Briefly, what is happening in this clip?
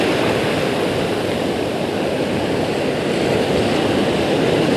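Sea surf breaking and washing up a gravel beach.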